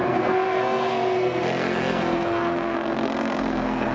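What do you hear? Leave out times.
A pack of race trucks running laps on a short oval. Several engines sound at once, and their pitch rises and falls over and over as the field circles the track.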